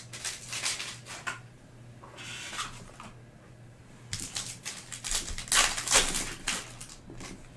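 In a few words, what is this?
card pack wrapper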